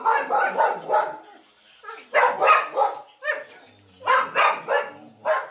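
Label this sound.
dog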